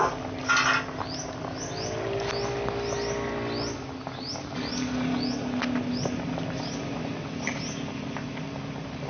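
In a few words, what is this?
spatula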